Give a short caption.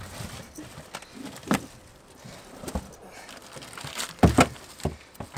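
Knocks and thumps from a boat's in-deck fish box as a cobia is stuffed into it and the hatch lid is handled.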